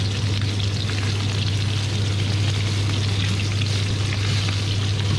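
Lamb chops sizzling in hot oil in a frying pan as they are turned with tongs, with a steady low hum underneath.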